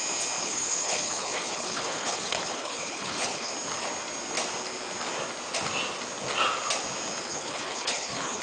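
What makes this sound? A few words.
horse hooves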